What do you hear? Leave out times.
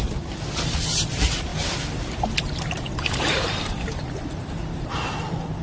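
A big blue catfish lowered over the side of a boat and let go, with short splashes and sloshing water as it swims off, over a steady low hum.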